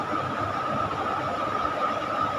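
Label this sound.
background noise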